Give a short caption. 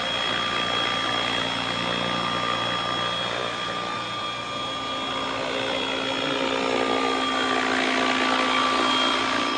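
ALIGN T-REX 550X electric RC helicopter.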